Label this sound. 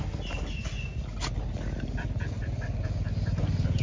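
motorcycle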